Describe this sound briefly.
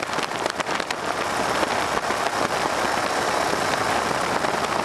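Steady rush of wind and radial-engine noise in the open cockpit of a PT-13 Stearman biplane in flight, the airstream buffeting the microphone.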